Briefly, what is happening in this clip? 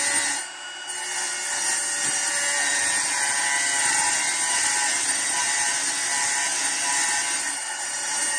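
Angle grinder cutting tile.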